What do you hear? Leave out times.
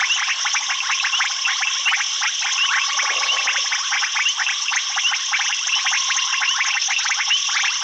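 Dense night chorus of frogs and insects: fast, continuous ticking and trilling.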